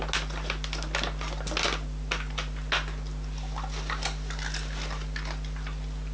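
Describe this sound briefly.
A dog chewing a piece of dried turkey meat snack.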